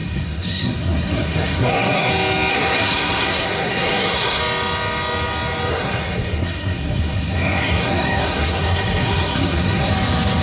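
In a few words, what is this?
freight train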